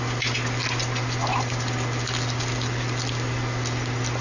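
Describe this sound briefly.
Steady low electrical hum, with faint scattered clicks, ticks and light crinkles from fingers handling small pieces of dried laver over a ceramic bowl.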